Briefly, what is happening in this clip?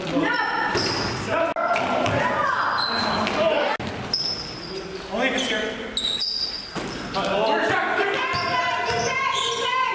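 Basketball bouncing on a hardwood gym floor during play, with indistinct players' voices in a large, echoing hall.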